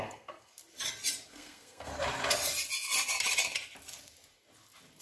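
A metal spatula scraping under an egg paratha on a flat tawa griddle to loosen it for flipping, with a sharp metal clank just after the start.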